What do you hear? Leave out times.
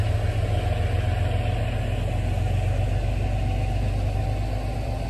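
An MBTA commuter rail train, hauled by an MPI HSP-46 diesel locomotive, passing close by.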